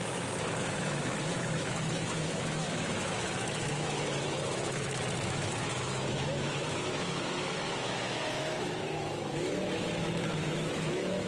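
Engines of several demolition-derby vans and pickup trucks running loud, their revs rising and falling as they push against one another in the mud, with voices underneath.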